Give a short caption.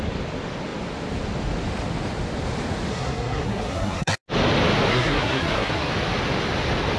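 Ocean surf breaking on a beach, a steady rush of noise, with strong wind blowing over the microphone.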